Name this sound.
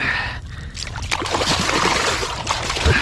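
fish splashing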